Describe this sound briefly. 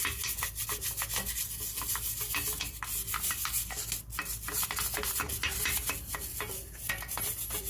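Brass wire brush scrubbing a front brake caliper wet with foaming degreaser.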